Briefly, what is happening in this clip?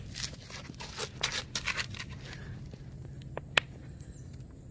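Hands handling a plastic ATV airbox and a squeeze tube of sealant.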